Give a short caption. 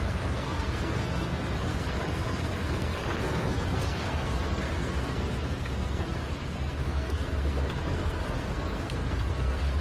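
Road and engine noise inside a car driving on a wet road in rain: a steady low rumble under a hiss.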